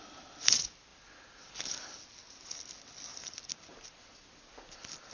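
Rustling and scraping of a handheld phone being moved, with one sharp scrape about half a second in and lighter rustles and clicks after.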